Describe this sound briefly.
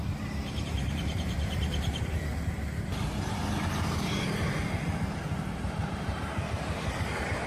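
Street traffic: motorcycle engines running and passing by, over a steady low engine hum.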